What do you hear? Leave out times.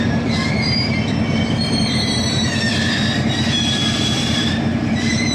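Freight train of covered goods wagons rolling past: a steady rumble of wheels on rails, with wavering high-pitched squeals from the wheels.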